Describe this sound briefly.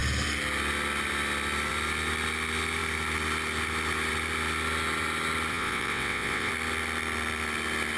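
Paramotor engine and propeller running steadily in flight.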